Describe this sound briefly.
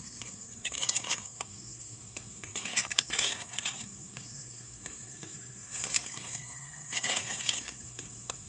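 A steady high-pitched insect drone, with a dozen or so short bursts of crinkly rustling from hands handling the plastic plant pots and the leaves.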